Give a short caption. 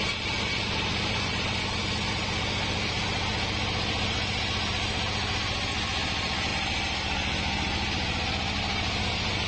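A sawmill band saw running steadily: a constant low hum with an even, higher noise above it.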